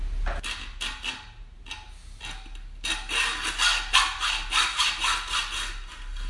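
Hacksaw cutting a slot into the steel stud of a drilled-out disc-rotor bolt in a bike wheel hub, so it can be turned out with a flathead bit. A few light strokes at first, then a steady run of quick back-and-forth strokes from about two and a half seconds in, stopping near the end.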